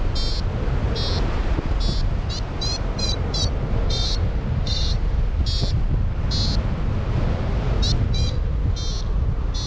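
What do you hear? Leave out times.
Paraglider's variometer sounding its climb tone.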